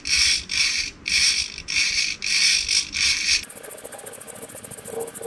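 Servo-driven swinging robot on a stiff steel rod working mechanically: six short raspy bursts about half a second apart, then a faint fast even ticking with a brief low whine near the end.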